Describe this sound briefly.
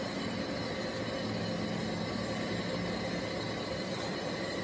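Steady workshop hum with a few faint tones.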